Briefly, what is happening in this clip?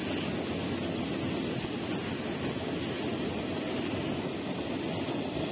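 Steady rushing wind and running rumble of a passenger train in motion, heard through an open window with wind buffeting the microphone.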